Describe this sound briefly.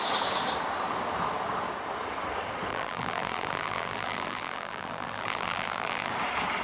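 Model electric train running along the layout's track, a steady hissing rattle of its motor and wheels on the rails.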